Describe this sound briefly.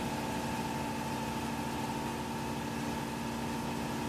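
MerCruiser 350 Mag MPI V8 sterndrive engine running steadily under way, the boat up on plane.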